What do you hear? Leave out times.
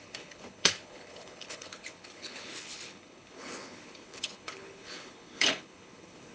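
Handling of a plastic desktop model airplane and its packaging: scattered clicks and taps of plastic on plastic and on the desk.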